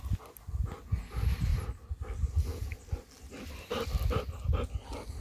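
Golden retriever panting while walking, over repeated low thumps.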